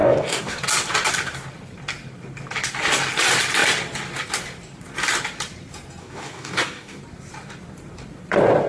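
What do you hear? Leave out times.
Scattered clicks, knocks and rustles in a small room.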